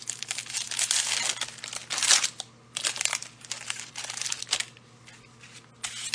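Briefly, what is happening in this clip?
Plastic Donruss fat-pack wrapper crinkling and tearing as gloved hands rip it open and slide the cards out.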